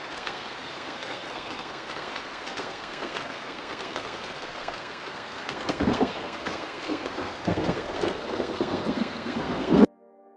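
Steady rain with rolls of thunder, the first about six seconds in and a longer one near eight seconds, cutting off suddenly at the end.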